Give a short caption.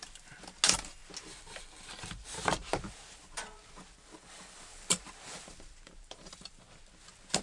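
Scattered knocks, clicks and rustling as things are handled and moved about inside a small camper cabin.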